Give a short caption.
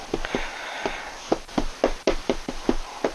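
Ink pad dabbed repeatedly onto a clear stamp on an acrylic block to ink it.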